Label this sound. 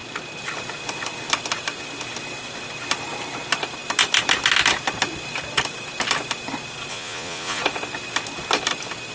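cable tie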